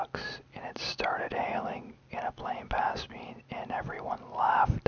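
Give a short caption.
Whispered speech.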